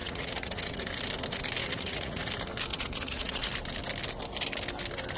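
Rain striking the windshield and body of a moving car: a dense, steady patter of many close drop impacts over road and wind noise.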